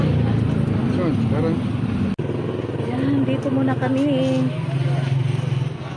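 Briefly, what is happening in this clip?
Street noise of engines and indistinct voices.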